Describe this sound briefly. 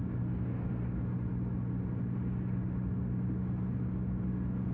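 Steady drone of a car driving at highway speed, heard from inside the cabin: a constant low engine and road hum.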